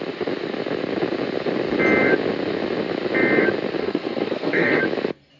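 Weather radio receiver hissing with broadcast static, with three short warbling two-tone data bursts about 1.4 seconds apart: the Emergency Alert System end-of-message code closing the warning. The static cuts off abruptly about five seconds in as the transmission ends.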